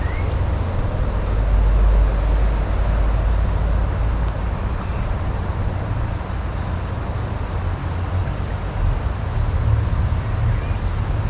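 Shallow river running over a stony riffle, a steady rush of water, with wind rumbling on the microphone. A few short bird chirps come through near the start and again near the end.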